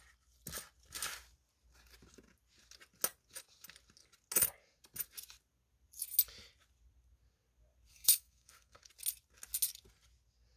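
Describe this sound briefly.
Korean 500-won cupronickel coins clinking against one another as they are picked up one by one and sorted by hand. The clinks come irregularly, singly and in short flurries, with a few brief pauses.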